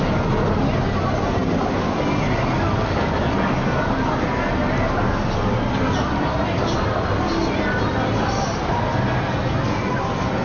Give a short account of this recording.
sounds from one of the alleys in busy Ginza district, lots of people around, restaurants and bars as well as pachinko parlors are full, streets vibrant with night life.